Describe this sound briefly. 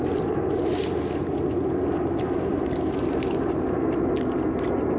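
A raw sea beet leaf being chewed.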